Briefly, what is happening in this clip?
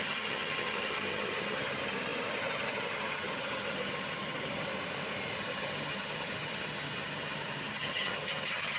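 Tracked hydraulic excavator's diesel engine running steadily under load as it pushes its bucket against the ground.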